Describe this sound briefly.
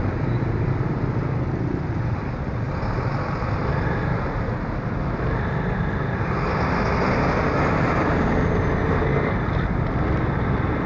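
Steady engine and road noise from riding a vehicle through town traffic.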